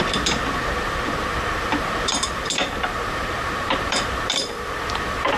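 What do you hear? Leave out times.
Metal hand tools and lathe parts clicking and clinking, a dozen or so sharp knocks in small clusters, as a wrench is worked around a stopped metal lathe's chuck and headstock. A faint steady hum runs underneath.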